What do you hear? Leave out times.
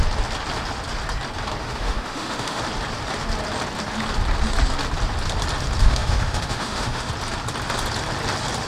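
Steady rain falling during a thunderstorm, an even hiss.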